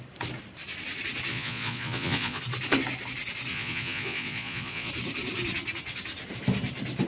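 Felt-tip marker scratching on sketchbook paper in fast back-and-forth colouring strokes, a few single strokes at first and then a steady run of quick strokes from about half a second in.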